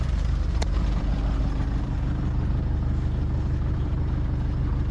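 Sailboat's inboard engine idling steadily at the dock, a constant low hum, with a single sharp click just under a second in.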